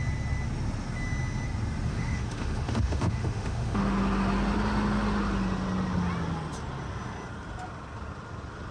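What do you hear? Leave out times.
Isuzu NPS 4x4 truck's diesel engine running at crawling speed, heard from inside the cab.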